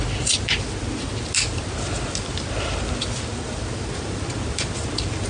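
Small scissors snipping the glued edge of a stuffed fabric toy: a handful of short, faint snips, the sharpest about one and a half seconds in, against near silence.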